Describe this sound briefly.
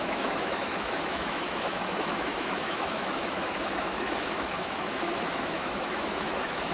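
Shallow rocky stream running over stones and small rapids: a steady rush of water.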